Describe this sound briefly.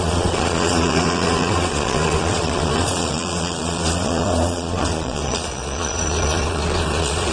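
City bus driving on a wet street, heard from inside the cab: engine running with road and tyre noise.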